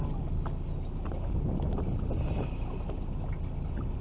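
Wind rumbling on the microphone over choppy water around a small aluminium fishing boat, with scattered small clicks and knocks.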